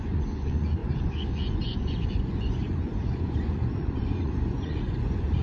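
Low, uneven rumble from a large cargo ship passing at speed with its bow wave churning, mixed with wind on the microphone. Faint bird chirps come in about one to two and a half seconds in.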